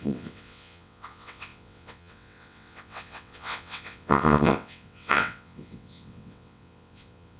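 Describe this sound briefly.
Plastic clicks, scrapes and knocks as a wall-adapter power supply's case is pried apart and its circuit board is pulled out by hand.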